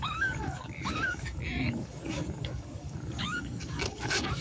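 Newborn kittens mewing faintly while nursing, three short rising squeaks, the thin calls of hungry kittens at the teat. A few soft clicks and rustles near the end.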